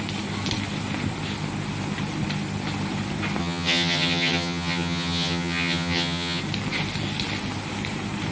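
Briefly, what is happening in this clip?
Steady low hum of an old film soundtrack.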